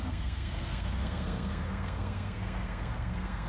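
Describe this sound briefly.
Mercedes-AMG GT's twin-turbo V8 idling steadily and loudly, close behind the exhaust.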